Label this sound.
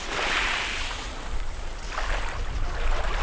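ocean waves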